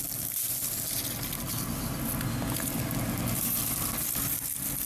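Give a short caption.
Dry crackling and rustling of hands breaking off and handling dried profusion zinnia seed heads, with scattered small clicks, over a steady low rumble.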